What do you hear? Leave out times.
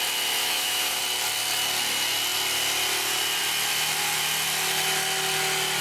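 Black and Decker electric carving knife running steadily with a high whine, its reciprocating blades sawing through a thick sheet of dense foam.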